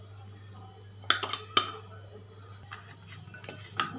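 A wooden spoon knocking against a glass mixing bowl of chopped vegetables: a few sharp clinks, the loudest two close together about one and a half seconds in and another near the end.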